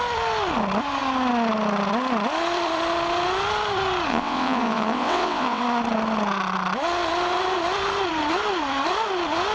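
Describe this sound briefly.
Novarossi two-stroke nitro engine in a Kyosho Inferno MP9 TKI3 1/8 buggy, heard from on board, revving up and down around the track. Its pitch climbs through each straight, drops sharply off the throttle and blips in quick ups and downs through the corners, over a steady hiss.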